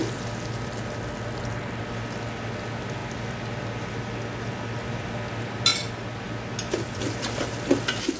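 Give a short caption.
Potato cubes frying in spiced oil in an aluminium pressure cooker, sizzling steadily while a spatula stirs them and scrapes the pot.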